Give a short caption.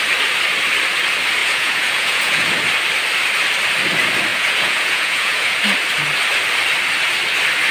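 A steady hiss of background noise with no clear events.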